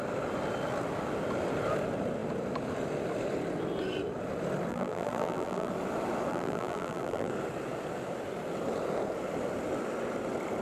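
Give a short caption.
Steady rushing road and traffic noise while riding an electric scooter through city traffic.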